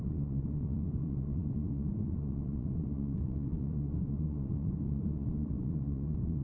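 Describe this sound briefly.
Cabin noise of an Airbus A330-243 climbing after takeoff: the steady low roar of its Rolls-Royce Trent 700 engines at climb power and the airflow, heard from inside the passenger cabin. A faint steady whine sits on top.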